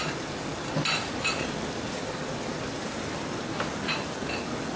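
Wooden spoon stirring mutton liver in a non-stick frying pan, knocking and scraping against the pan in a few short sharp strokes, the loudest near the start and about half a second in, over a faint sizzle of the frying.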